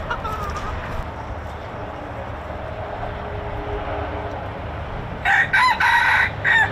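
Rooster crowing once about five seconds in, a loud call in several parts lasting about a second and a half. Before it come a few short, soft clucks and chirps from the flock over a steady low hum.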